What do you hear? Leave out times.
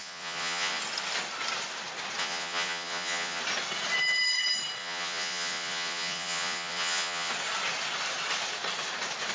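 Norfolk Southern freight cars rolling past: a steady rumble and clatter of wheels on the rails, with brief high-pitched wheel squeals several times.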